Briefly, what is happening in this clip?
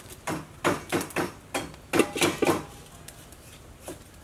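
Water sloshing, trickling and dripping as hands wash food in a steel bowl of water.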